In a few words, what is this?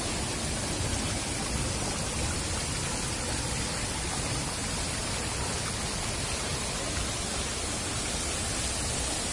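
waterfall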